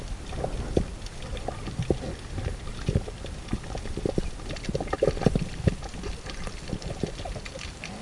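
Muffled underwater sound: a low, steady rumble with irregular soft knocks and clicks from a spearfisher handling the speargun and its shooting line.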